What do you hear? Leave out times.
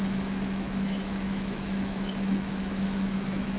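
Room tone with a steady low hum and a few faint clicks.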